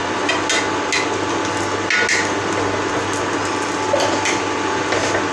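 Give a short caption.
Steel spoon tapping and scraping against a griddle and the pav buns as ghee is spread on them.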